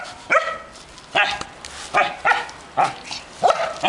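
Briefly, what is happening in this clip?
Belgian Shepherd-type dog barking repeatedly.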